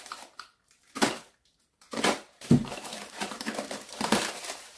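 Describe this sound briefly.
Packaging crinkling and rustling with a few knocks as a small box of bread-maker accessories is opened and handled.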